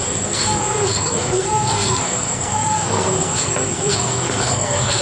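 Crickets chirping with a steady high-pitched trill, under faint repeated scraping strokes, about one every half second, of a green mango being shredded with a hand-held serrated shredder.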